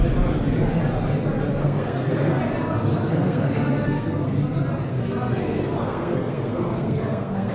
essen, gelänge zeche zollverein, kokerei, cafe - essen, gelände zeche zollverein, kokerei, cafe
Mittagsbetrieb in einem Cafe-Restaurant innerhalb der ehemaligen Kokerei auf dem Gelände des Weltkulturerbes Zeche Zollverein
Projekt - Stadtklang//: Hörorte - topographic field recordings and social ambiences